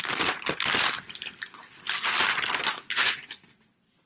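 Sheets of paper being leafed through, rustling and crinkling in two bouts as pages are turned.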